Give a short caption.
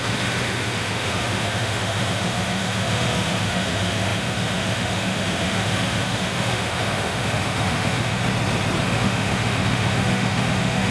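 A 1954 Chevrolet Bel Air restomod's LT1 fuel-injected V8 idling steadily.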